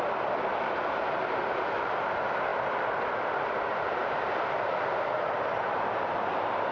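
Inland motor cargo ship's 1320 hp diesel engine running steadily under way, a constant drone that does not change.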